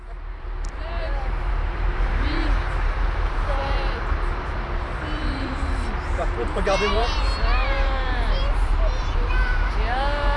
BINAURAL RECORDING (have to listen with headphones!!)
plane landing, just above your head
Gatwick, West Sussex, UK, August 2013